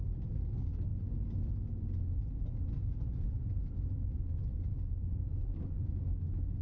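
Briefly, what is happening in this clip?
Citroën C15 D diesel van's engine running steadily under load, a low even drone heard from inside the cabin, with road noise from studded front tyres on a snowy road.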